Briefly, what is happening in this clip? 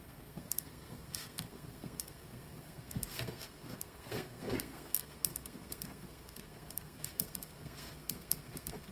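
Ballpoint pen writing on a sheet of paper on a table: faint scratchy strokes and light irregular taps as letters and symbols are written.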